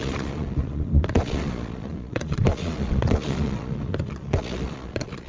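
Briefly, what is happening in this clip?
A 100-shot firework cake of 1.2-inch tubes firing in quick succession.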